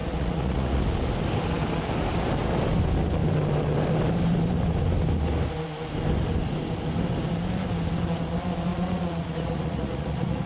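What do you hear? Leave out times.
Blade 350QX quadcopter's four brushless motors and propellers buzzing steadily in flight, heard from the camera mounted on the drone itself.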